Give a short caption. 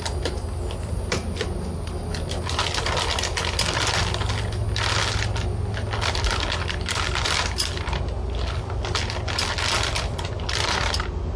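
A plastic bag and plastic jug being handled by hand: scattered sharp clicks.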